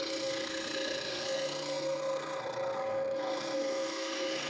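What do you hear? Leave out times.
Bench grinder running with a steady hum while a steel bowl gouge is ground freehand against its wheel.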